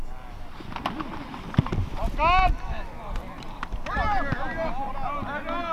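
Several voices shouting and cheering over one another as a football play runs, louder and denser from about four seconds in. A couple of sharp knocks come in the first two seconds.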